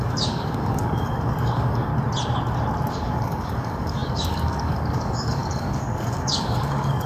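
Running footsteps of sneakers on asphalt, plodding as the runner goes away and comes back toward the microphone. A bird repeats a short downward-sliding call about every two seconds, over a steady low rumble.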